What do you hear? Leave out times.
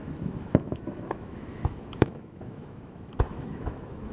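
Aerial firework shells bursting in a show: a long irregular string of sharp bangs.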